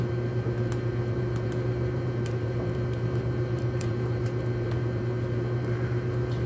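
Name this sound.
hum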